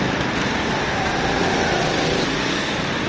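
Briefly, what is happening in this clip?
Small petrol go-kart engines running as several karts lap the track, the engine pitch rising and falling as they accelerate and pass.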